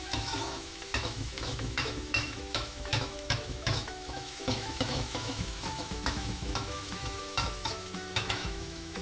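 A spatula scraping and clinking against a brass kadai as chopped onions are stirred, with the onions sizzling in hot oil as they fry toward golden brown. The strokes come irregularly, with a quick flurry of scrapes near the end.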